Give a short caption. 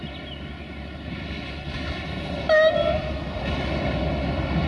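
DB Class 628 diesel multiple unit approaching, its engine and wheels growing steadily louder.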